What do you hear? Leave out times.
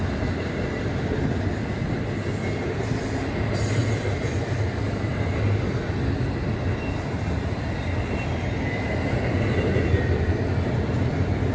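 Intermodal freight train's cars rolling past at speed: a steady rumble and clatter of steel wheels on the rails.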